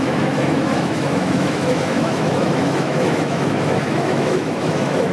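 Construction hoist climbing, its drive machinery running loudly and steadily with a low hum.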